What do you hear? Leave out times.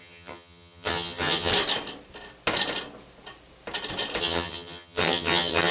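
A metal fork stabbing repeatedly into chunks of raw cartilage meat.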